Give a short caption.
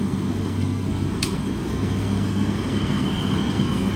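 Beer being poured into a wide aluminium pan of crabs on a gas stove, under a steady low rumble from the burner running at full flame.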